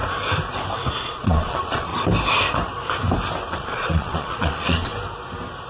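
Soft, irregular thumps of socked feet landing on a hardwood floor, about twice a second, during a plank-position exercise such as mountain climbers.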